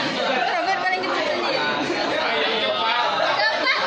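Several people talking at once in a room: steady, overlapping chatter with no single voice standing out.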